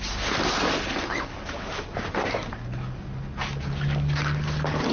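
Footsteps and the rustle of clothing and a rucksack as a boy moves about a shop, with a few light knocks. A low steady hum comes in underneath about halfway through.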